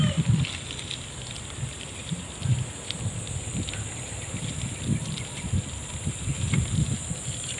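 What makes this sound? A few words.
rooster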